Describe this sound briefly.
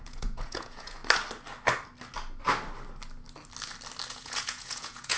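Foil wrappers of Upper Deck SP Game Used hockey card packs crinkling and tearing as packs are handled and ripped open, in an irregular series of short rustles.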